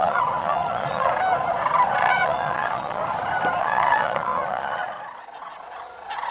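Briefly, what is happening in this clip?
A dense chorus of many sandhill cranes calling at once as flocks pass overhead.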